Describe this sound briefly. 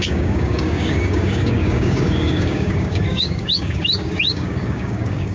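Caged songbirds chirping and singing in short, rapid trills and rattling note runs, over a steady low background rumble.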